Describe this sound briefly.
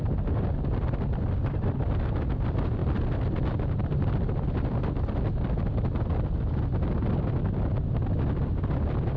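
Heavy wind buffeting the microphone aboard a Falcon bass boat running fast across the water, with the boat's engine and hull noise underneath. Steady and loud, with the strongest energy low down.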